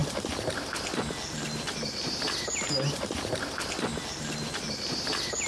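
Footsteps on a woodland path, a run of small crunches and clicks, with faint high chirps among them.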